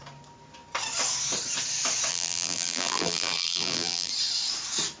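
Dental air syringe blowing a steady hiss of compressed air into the patient's mouth, starting suddenly about a second in and cutting off about four seconds later, used to break the seal and release an alginate impression tray.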